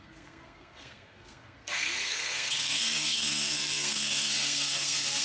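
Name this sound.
angle grinder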